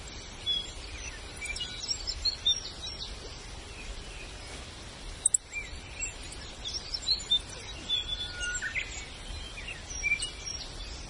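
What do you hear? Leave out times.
Forest birds chirping and calling, many short scattered notes and quick whistled glides from several birds over a steady background hiss.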